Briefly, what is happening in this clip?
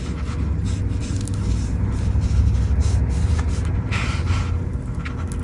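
Small tools scraping and clicking against a tablet's casing and parts during a repair.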